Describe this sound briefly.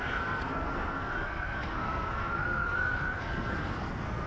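Wind buffeting hard on the microphone as the Fiido Titan e-bike picks up speed under full turbo-plus assist. Over it the bike's electric motor whines, the whine climbing slowly in pitch as the speed builds.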